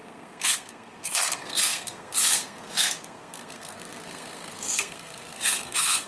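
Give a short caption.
Hobby servos on a 3D-printed RC snow plow whirring in short repeated bursts as they raise, lower and angle the blade.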